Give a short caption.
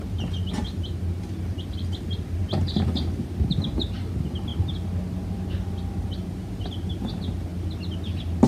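Young domestic chicks peeping softly: many short, high cheeps scattered throughout, over a low steady hum. There are a few brief taps.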